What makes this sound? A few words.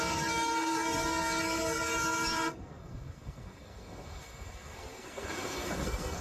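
train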